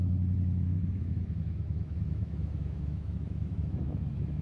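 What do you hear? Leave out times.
Sports car engines running at low speed as cars drive slowly past, a steady low rumble.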